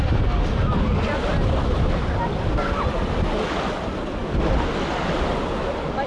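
Small waves washing on a sandy shore, with wind buffeting the microphone in a steady low rumble. Faint voices and children's calls of beachgoers are mixed in.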